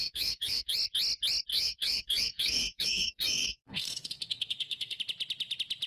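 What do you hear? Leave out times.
Songbirds singing dense, harsh, rapid-fire phrases.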